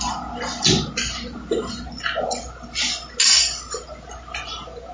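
Close-up eating sounds from a person eating rice and curry by hand: chewing with a series of short wet mouth smacks and clicks, the loudest about three and a half seconds in, along with fingers working the rice on the plate.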